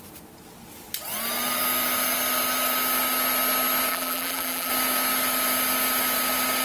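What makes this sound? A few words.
heat gun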